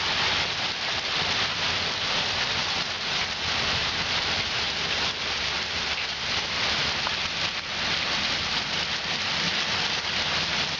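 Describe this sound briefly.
Heavy rain pouring in a severe storm, a steady loud downpour drumming on surfaces with no letup.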